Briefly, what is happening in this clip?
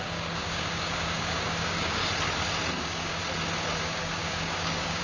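John Deere tractor engine running steadily under load with a constant low hum, while its rear butterfly mowers are folded up hydraulically.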